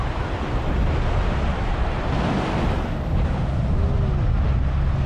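Small sea waves breaking and washing up a sandy beach, with wind rumbling on the microphone; the wash swells louder about two seconds in and again near the end.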